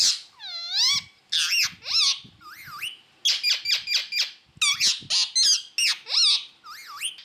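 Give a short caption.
Parakeet calling.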